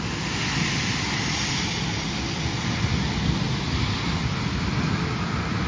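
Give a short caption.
Rain and wind in a storm, a steady rushing hiss with low rumble.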